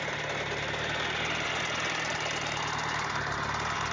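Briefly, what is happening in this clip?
1956 Ford 860 tractor's four-cylinder engine running steadily under load in first gear, driving a Massey Ferguson Dyna-Balance sickle bar mower through standing oats.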